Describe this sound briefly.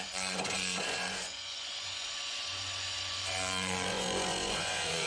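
Cordless angle grinder grinding the steel of a pickup's B pillar, its motor whine bending up and down in pitch as it is pressed into the metal.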